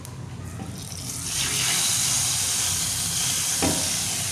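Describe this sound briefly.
Hot tadka oil with fried spice masala sizzling as it is poured from a pan onto a pot of beef haleem.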